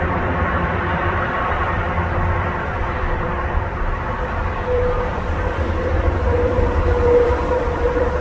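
A steady low background rumble, like distant traffic or machinery, with a faint steady hum coming in about halfway through.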